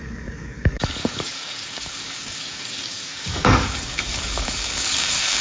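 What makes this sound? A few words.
frying pan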